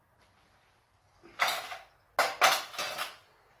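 Steel tongs and a freshly cast iron piece clattering and scraping against metal as the casting is picked out: two short bouts of metallic rattling, about one and a half seconds in and again around two and a half seconds.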